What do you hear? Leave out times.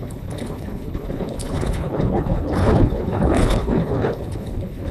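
Street sound of riding a bicycle through city traffic: wind buffeting the microphone in gusts, over short rattles and clicks from the bike.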